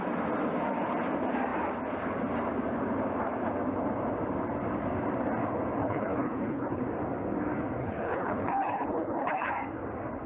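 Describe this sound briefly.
Formation of Red Arrows BAE Hawk T1 jets passing overhead, their turbofan engines making a loud, steady jet noise.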